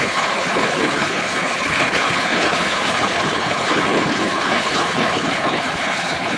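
Kubota DC-105X combine harvester running steadily as it works through standing rice: its engine and threshing machinery make an even, continuous mechanical noise.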